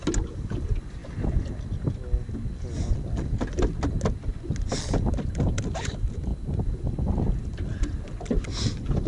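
Wind buffeting the microphone on a small open boat, with a run of knocks and rattles from gear and footing on the deck. There are three short hissing bursts, about three, five, and eight and a half seconds in.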